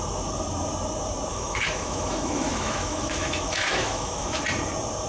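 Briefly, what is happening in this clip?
Steady hiss with a few brief taps and rustles of oracle cards being turned over and laid on a cloth-covered table.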